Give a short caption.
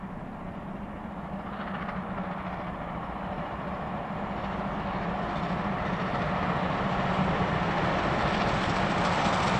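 1948-built Hr1 steam locomotive and its train of carriages approaching along the track.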